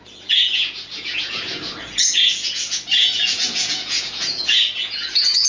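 Caged budgerigars chattering: rapid high chirps and warbles coming in overlapping bursts, with short lulls between them.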